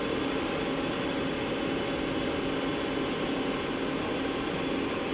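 Mori Seiki SL-403CMC CNC lathe spindle turning its 18-inch three-jaw hydraulic chuck at about 950 rpm in high range: a steady running sound with a low hum. The spindle sounds good.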